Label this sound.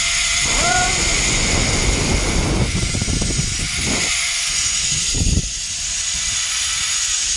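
zipline pulley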